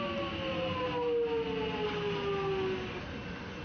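Metro Trains Melbourne X'trapolis electric train passing, its traction motors giving a whine of several tones that falls steadily in pitch over a rumble of wheels on rails. The whine is loudest in the middle and fades out about three seconds in.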